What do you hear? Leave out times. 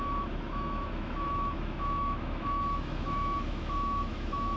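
Backup alarm beeping steadily on one tone over the low running of a heavy-haul lowbed truck's diesel engine as the truck reverses.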